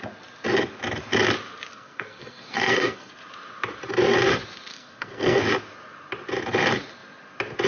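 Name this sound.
metal file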